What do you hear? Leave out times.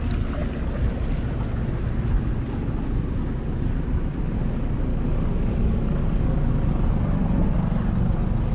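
Road traffic.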